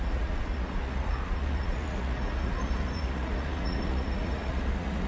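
Steady rumble of city traffic, heaviest in the low end, with no distinct events standing out.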